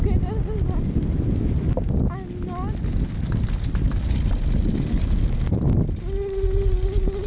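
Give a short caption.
Mountain bike riding fast down a dirt trail, heard from a helmet camera: wind buffeting the microphone with a heavy rumble, and the tyres and bike rattling and knocking over the rough, rocky ground.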